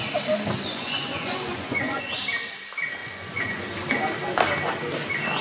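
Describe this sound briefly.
Outdoor insect buzzing, a steady high drone.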